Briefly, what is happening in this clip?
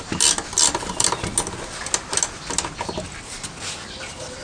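Ratcheting box-end wrench clicking as it undoes the rusty nut on a 1950s Aerite foot pump's pedal linkage.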